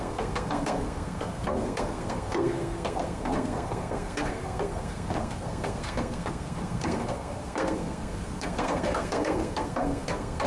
Wolbrom, Polska - Melting snow
Melting snow, handy recorder zoom h4n